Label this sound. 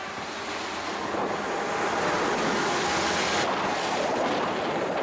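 track tamper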